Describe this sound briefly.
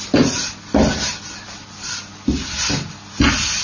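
Rolling pin being pushed back and forth over pizza dough on a kitchen worktop, with a dull knock at each stroke and a soft rubbing between. About a dozen knocks come at an uneven pace.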